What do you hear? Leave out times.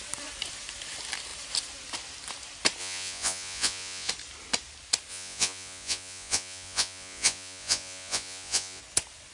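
A wooden stick used as a pestle pounding in a coconut-shell bowl.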